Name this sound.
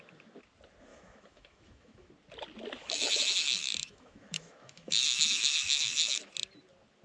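fishing reel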